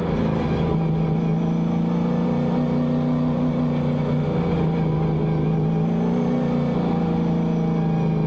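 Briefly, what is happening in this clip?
A stock car's engine heard from inside the cockpit, running hard at racing speed. Its pitch dips and climbs again a few times as the driver lifts and gets back on the throttle.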